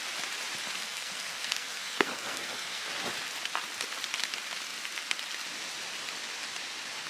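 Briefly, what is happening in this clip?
Steady rain falling on a beech forest: an even hiss on the leaves with scattered single drop ticks.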